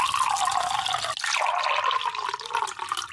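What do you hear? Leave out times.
Ice cubes dropped into a glass, making several sharp clinks that ring briefly.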